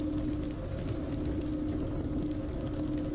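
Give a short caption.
Fishing boat's engine running steadily.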